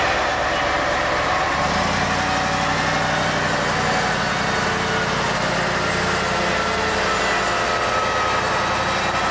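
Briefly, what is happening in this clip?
Diesel engine of a Liebherr mobile crane truck running close by, its pitch rising and falling as it manoeuvres.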